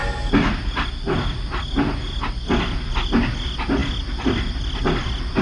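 Battery-powered toy train running along plastic track: a steady motor hum and thin high whine, with a regular beat about four times a second.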